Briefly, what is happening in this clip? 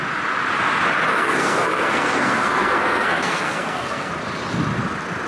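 Motorway traffic passing.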